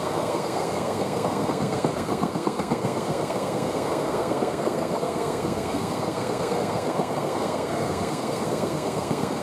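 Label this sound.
freight train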